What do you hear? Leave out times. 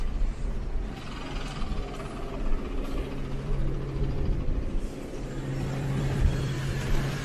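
City street traffic: a city bus's engine running, with cars passing.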